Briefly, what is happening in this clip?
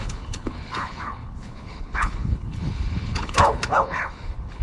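A dog barking in short bursts.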